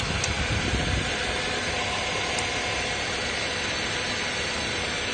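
Second-generation Honda CR-V engine idling steadily under the open hood while its charging system is being checked at the battery. Two faint clicks come near the start.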